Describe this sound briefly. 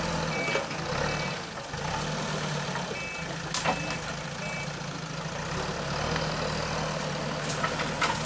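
A heavy vehicle's engine running steadily.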